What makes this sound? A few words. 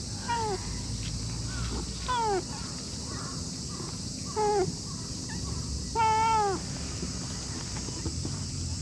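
cat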